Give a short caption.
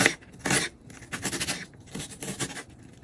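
Kitchen knife slicing and dicing a red onion on a wooden cutting board.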